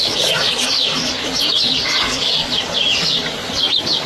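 Small songbirds chirping, a steady chorus of quick, high chirps that slide down in pitch and overlap, with a short sharp tap about three and a half seconds in.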